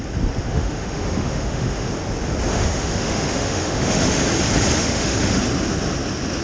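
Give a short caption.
Ocean surf washing and breaking against the rocks of a jetty, with wind rumbling on the microphone.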